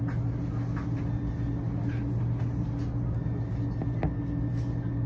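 Steady low hum of a moving vehicle heard from inside, with one sharp click about four seconds in.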